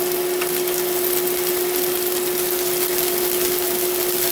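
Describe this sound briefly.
Pieces of tempe bacem (tempeh braised in sweet soy sauce and palm sugar) frying in hot oil in a nonstick pan: a steady sizzle with small crackles.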